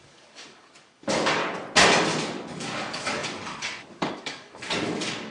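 Sheet-metal electric air handler cabinet set down onto a sheet-metal return-air plenum box: a loud metal thud about one and a half seconds in, then a run of scraping and knocking as the cabinet is shifted into place on the box.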